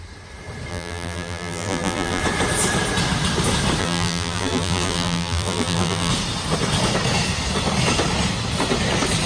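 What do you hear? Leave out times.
A long container freight train passes at speed, its wheels beating a steady clickety-clack over the rail joints.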